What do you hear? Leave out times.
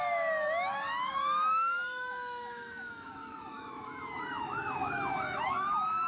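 Several emergency-vehicle sirens sounding together from passing fire trucks and police vehicles.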